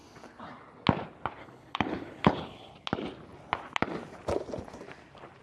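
Gunfire: about ten sharp cracks at uneven spacing, each with a short echo.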